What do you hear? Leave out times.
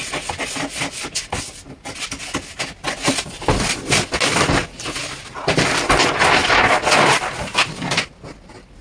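Scissors cutting through a large sheet of pattern paper: repeated crisp snips mixed with paper rustling.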